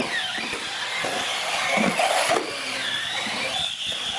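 Radio-controlled UTV-style car driving across a concrete floor, its drivetrain whining high, the pitch rising and falling with the throttle.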